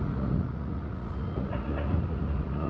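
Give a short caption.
Running noise inside a Long Island Rail Road M3 electric multiple-unit train under way: a steady, loud rumble of wheels on rail, with a faint steady hum above it and occasional light clicks.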